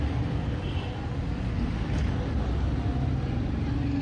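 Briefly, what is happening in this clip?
Steady low rumble of motor traffic passing on a street.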